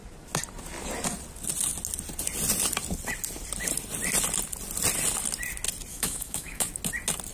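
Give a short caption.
A wooden stick raking and poking through a bed of charcoal and ash, with lumps of charcoal clicking and rustling irregularly.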